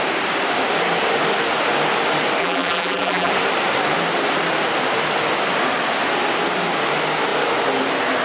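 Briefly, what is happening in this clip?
Seawater surging and churning around rocks in a sea cave, a steady unbroken rush of water.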